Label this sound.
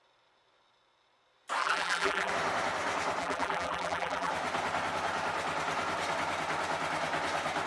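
motorcycle engine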